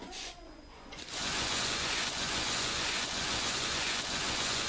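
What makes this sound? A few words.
noise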